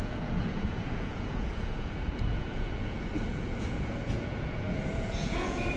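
JR East E231-series commuter train rolling into the platform close by: a steady rumble of wheels on rail and running gear as the cars pass.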